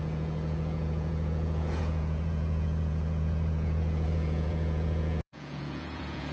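Scania 112 truck's straight-six diesel running steadily under a heavy load of about 44 tonnes of grain, heard from inside the cab. About two thirds of the way through, the sound cuts off abruptly and switches to the truck's engine heard from the roadside as it drives past, with a brief high tone near the end.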